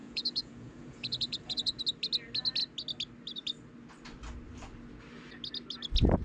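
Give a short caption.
Serama bantam chick peeping: runs of quick, short, high-pitched cheeps, several to a run, with brief gaps between.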